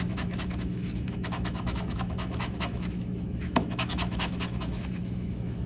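A metal coin scraping the coating off a scratch-off lottery ticket in quick, repeated strokes, with one sharper click about three and a half seconds in; the scratching stops about four and a half seconds in.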